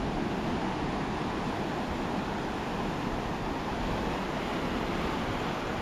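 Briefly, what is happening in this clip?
Ocean surf washing and breaking steadily around the wader, with a low rumble of wind on the microphone.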